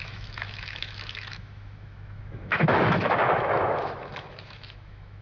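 A single shot from a flintlock long rifle about two seconds in: a sudden sharp report followed by a booming tail that dies away over about a second and a half. A quieter hissing noise comes before it.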